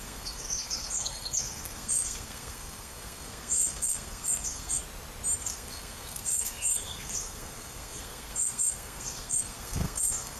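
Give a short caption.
Small birds chirping: many short, high chirps and ticks scattered throughout.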